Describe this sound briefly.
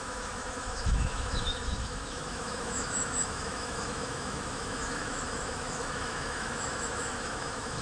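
A swarm of honeybees buzzing in the air around its cluster: a faint, steady hum of many wings, the sound of a colony that has just swarmed.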